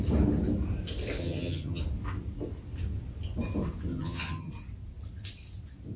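Eating at a table: metal chopsticks and a spoon clicking and tapping against bowls, with mouth noises of eating, in many short irregular clicks.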